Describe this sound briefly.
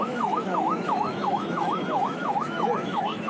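Emergency vehicle siren sounding a fast yelp.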